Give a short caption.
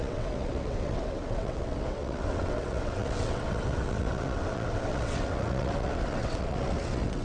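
Motorcycle engine running under way, with wind and road noise over the microphone.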